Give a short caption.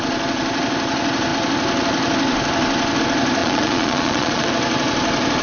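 Melco EMC 10/4T multi-head commercial embroidery machine running, its needle stitching at a fast, steady, even rate.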